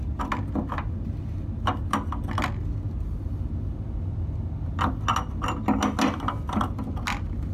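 Scattered metal clinks and clicks from a tubular heating-element wrench turning a new water-heater heating element into the tank. The clicks come in short irregular clusters and are busiest in the second half.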